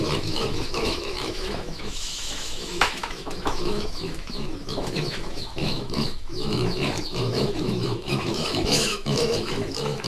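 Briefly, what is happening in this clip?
A litter of black piglets grunting, many at once and without a break, crowding for food at feeding time.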